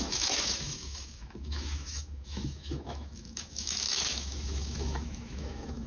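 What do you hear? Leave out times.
Large cardboard box being opened by hand: flaps pulled apart and folded back, cardboard sliding and scraping.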